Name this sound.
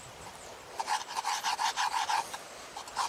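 knife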